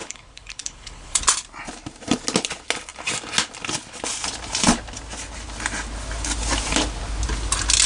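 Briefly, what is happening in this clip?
Parcel wrapping being opened by hand: paper crinkling and tearing in an irregular run of sharp crackles and rustles.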